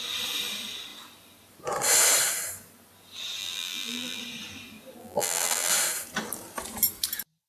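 A man breathing in through his nose and out through his mouth into the mouthpiece of a Mares Horizon semi-closed rebreather, pressurising the breathing loop to test its overpressure valve. Two loud exhales, about two seconds and five and a half seconds in, with quieter in-breaths between and a few faint clicks near the end.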